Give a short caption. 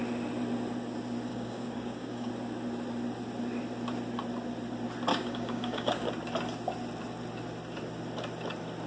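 Single-serve drip coffee maker brewing after being switched on: scattered small clicks and pops over a low steady hum.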